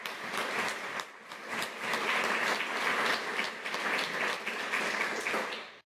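Audience applauding, a dense patter of many hands clapping that cuts off abruptly near the end.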